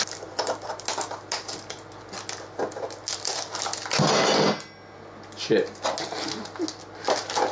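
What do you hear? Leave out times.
Clear plastic bag crinkling and rustling as a sheet-metal case panel is pulled out of it, with irregular light clicks and knocks.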